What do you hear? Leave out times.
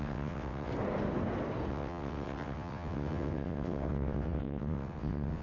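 Wind gusting over the camera microphone.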